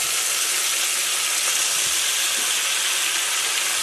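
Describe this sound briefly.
Battered pike chunks deep-frying in hot oil in a cast-iron skillet: a steady, even sizzle.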